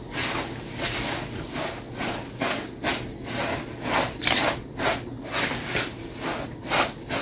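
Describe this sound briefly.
A silicone spatula stirring Rice Krispies cereal into melted marshmallow in a Tupperware stack cooker pot.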